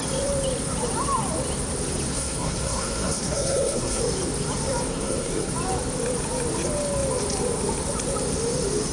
Soundscapes > Nature
la vilaine summer meadow pm5 - kids playing
Large Meadow in a sunny summer afternoon in a swarmy field, near the river "La vilaine". Faraway kids voice playing. Insects as flies and orthoptera, birds are (according to Merlin): wood pigeon, turkish turtle, goldfinch, zitting cisticola, ...), a small shepp's bell, and other discreet presences (frog, buzzard, deer...) Rich and lively ambiance.